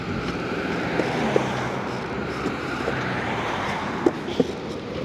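Steady rush of road traffic, with a scattering of light, irregular taps.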